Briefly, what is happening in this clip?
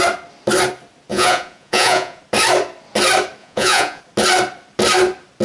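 Hand file rasping along the edge of a straight razor scale clamped in a bench vise, shaping the scale to its outline.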